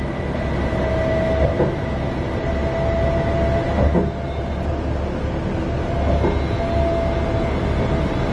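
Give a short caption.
Utsunomiya Light Rail HU300 low-floor tram running between stops, heard from inside the front of the car.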